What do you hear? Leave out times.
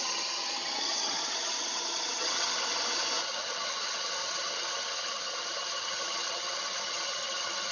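Live-steam model steam locomotive venting steam through an opened valve as its boiler is let down at shutdown.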